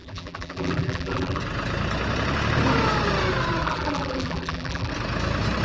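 Mahindra 265 tractor's three-cylinder diesel engine running under load, picking up about half a second in, as it tries to pull a trolley sunk in mud that it cannot budge.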